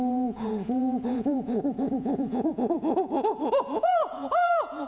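A woman imitating a chimpanzee pant-hoot greeting: low hoots that quicken and climb in pitch, then break about four seconds in into high, loud arching calls at the climax.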